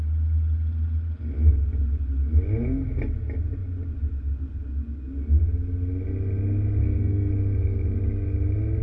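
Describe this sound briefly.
Alfa Romeo GTV6's Busso V6 exhaust idling with a steady low rumble.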